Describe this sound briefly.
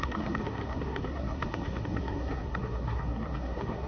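Steady low rumble of a ship's engines and hull vibration heard inside the wheelhouse.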